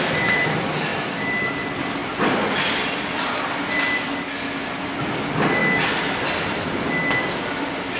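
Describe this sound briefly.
Robotic spot-welding cell at work.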